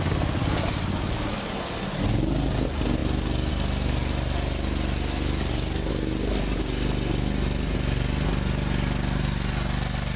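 Lifted off-road riding mower's engine running under load as it drives through a water-filled muddy ditch, water splashing around the tires. The engine note changes and gets louder about two seconds in.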